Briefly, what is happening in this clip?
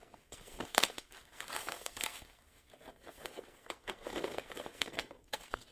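Small tea sample packets crinkling and rustling as they are gathered up and put away, an irregular crackle with a few sharper clicks.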